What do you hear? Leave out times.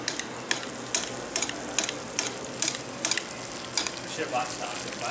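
Louvar fillets frying in foaming butter in a pan over medium heat: a steady sizzle with frequent irregular sharp crackles and pops.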